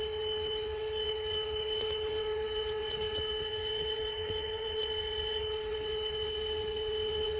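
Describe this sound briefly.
THISWORX 12-volt handheld car vacuum running steadily with an even motor whine as its nozzle works over the car's floor carpet.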